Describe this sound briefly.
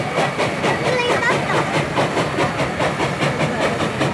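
Steam tank locomotive ČSD 433.002 starting a train: steam hissing at the cylinders.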